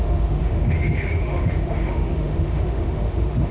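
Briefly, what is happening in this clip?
Miami Metrorail train running along its elevated track, heard from inside the front cab: a steady low rumble of wheels on rail with a steady hum over it.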